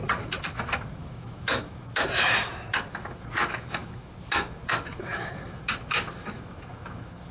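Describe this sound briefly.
Hand socket ratchet clicking in short, irregular strokes as a bolt is turned.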